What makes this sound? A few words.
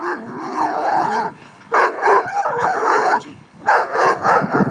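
dog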